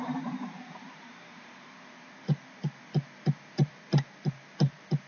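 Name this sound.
thumps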